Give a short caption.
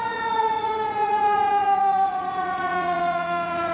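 Fire engine siren.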